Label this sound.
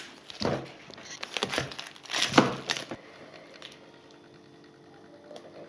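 packaging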